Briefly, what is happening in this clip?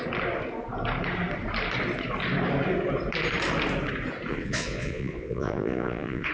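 Metal pétanque boules clacking now and then, sharp single knocks.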